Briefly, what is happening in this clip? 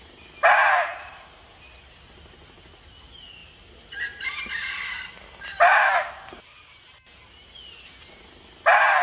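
Red muntjac barking.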